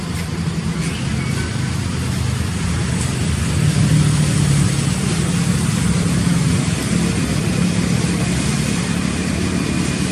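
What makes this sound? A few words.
engine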